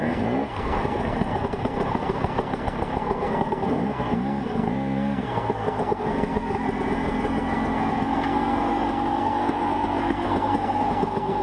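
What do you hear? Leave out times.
KTM dirt bike engine ridden off-road, revving up and down continuously as the throttle is opened and shut over rough trail.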